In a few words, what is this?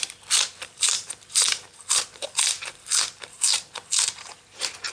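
chewing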